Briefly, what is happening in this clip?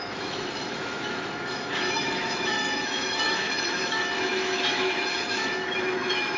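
Train running on jointed track, heard from aboard.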